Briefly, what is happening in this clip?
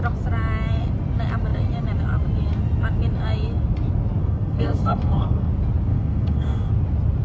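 Steady low rumble of road and engine noise heard from inside a moving car at highway speed.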